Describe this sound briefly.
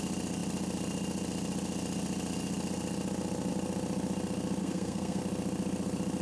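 Small electric vacuum pump running steadily with an even rhythmic chug, drawing on the fuel filter bleeder hose to prime the filter of a diesel truck.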